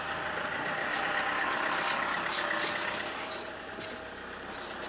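Diesel engine of a SsangYong frame SUV running as the car is driven, heard from inside the cabin as a steady engine and road noise with a few light rattles. It swells slightly, then eases off about four seconds in.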